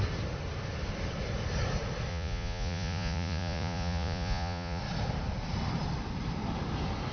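Twin-engine jet airliner on final approach flying low overhead, its engines a steady noise.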